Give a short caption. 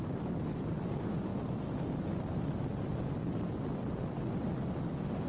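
Steady wind noise on a helmet-mounted microphone while riding a 1985 Honda CB650SC Nighthawk motorcycle, with its inline-four engine running underneath.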